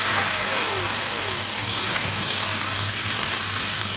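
Salmon heads and pieces sizzling steadily in hot oil in a pan with chopped onion as they are turned with a spatula.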